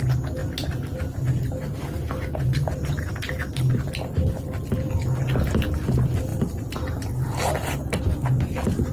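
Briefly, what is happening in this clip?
A person eating close to the microphone: chewing and mouth smacks, with frequent short, sharp clicks.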